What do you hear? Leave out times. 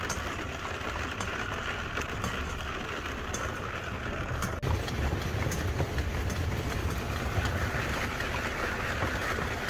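Steady rumble and rattle of a horse-drawn wooden cart rolling along a road.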